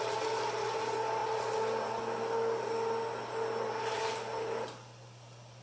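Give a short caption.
Electric hand (immersion) blender running steadily with a whining motor tone, churning besan, yogurt and water into batter.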